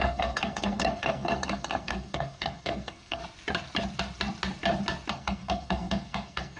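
Metal spoon beating yogurt in a metal pot, clinking against the pot's sides in a steady rhythm of about four strokes a second.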